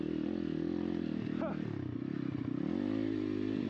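Apollo RFZ 125cc pit bike's single-cylinder four-stroke engine running under load, its revs dropping about two seconds in and then rising again.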